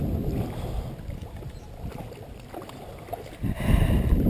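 Low rumbling wind noise on the body-worn camera's microphone. It eases off in the middle and swells again about three and a half seconds in.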